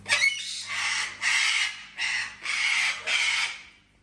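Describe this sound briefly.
Parrot squawking: a series of about seven loud, harsh screeches.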